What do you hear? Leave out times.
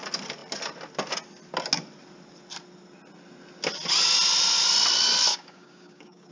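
Cordless drill-driver whirring in three short bursts while backing screws out of a TV casing, its pitch rising as the motor spins up. In between come scattered clicks, clinks and knocks of plastic and metal parts being handled.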